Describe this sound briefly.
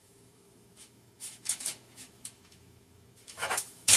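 Two metal tablespoons clicking and scraping as they scoop cornmeal dough from a mixing bowl.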